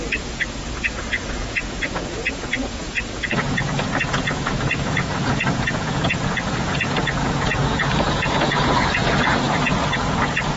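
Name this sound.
ticking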